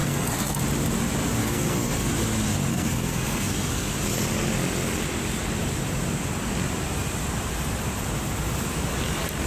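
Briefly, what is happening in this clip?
Steady road traffic noise, a continuous rumble of passing vehicles, with indistinct voices and a few short high chirps over it.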